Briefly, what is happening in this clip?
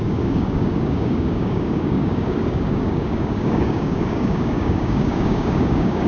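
Ocean surf breaking and washing up the beach in a steady, loud rush, with wind buffeting the microphone.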